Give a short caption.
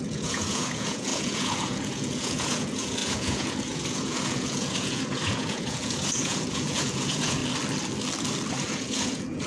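A plastic-gloved hand mixing raw chicken pieces and onion in marinade in a stainless steel bowl.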